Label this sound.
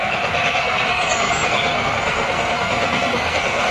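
steam locomotive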